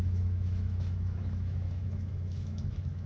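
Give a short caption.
A steady low machine hum.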